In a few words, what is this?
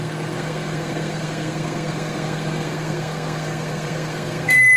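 microwave oven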